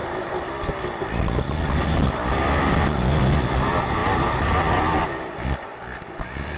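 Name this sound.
ATV engine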